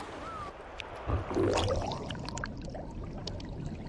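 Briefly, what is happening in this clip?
Sea water sloshing and splashing around haenyeo divers at the surface.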